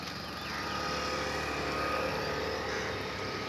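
A motorcycle engine running on the road, swelling gently and then easing off as it passes.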